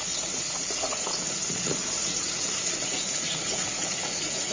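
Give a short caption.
Curry cooking in a pan on the stove.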